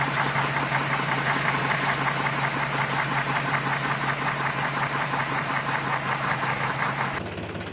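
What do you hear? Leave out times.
Engine running steadily with a rapid knocking beat.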